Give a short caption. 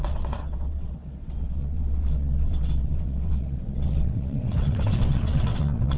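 Low mechanical rumble of a Doppelmayr three-seat chairlift heard from the chair as it passes a lift tower: the haul rope and grip running over the tower's sheaves, carried through the chair. The rumble swells after the tower and eases later.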